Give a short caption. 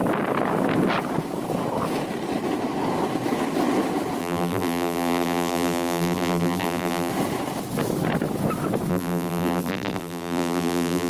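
Wind rushing over a hand-held phone's microphone while a snowboard slides and scrapes over packed snow during a downhill run.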